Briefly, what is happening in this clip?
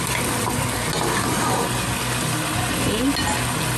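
Beef ribs, tomato and onion sizzling in a steaming pot while being stirred, with a utensil knocking against the pot a few times.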